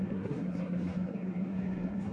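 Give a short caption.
BTZ 5276.04 trolleybus in motion, heard from inside the passenger cabin: a steady low electric hum over the rumble of tyres on the road.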